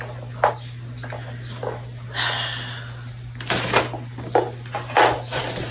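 Cardboard box rustling and knocking as a cat rolls and shifts about inside it: soft scattered ticks, a brief scraping rustle about two and a half seconds in, then a few sharper knocks, the loudest about five seconds in.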